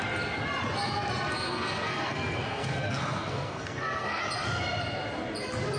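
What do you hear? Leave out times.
Busy gym during a youth basketball game: many voices from the sidelines and court echo in a large hall, with a basketball bouncing on the hardwood floor.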